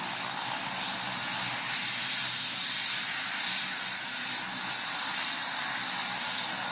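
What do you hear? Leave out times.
Twin-turbine engines of a New Jersey State Police AgustaWestland AW139 helicopter running on the ground with its rotors turning: a steady high whine over a loud, even rush.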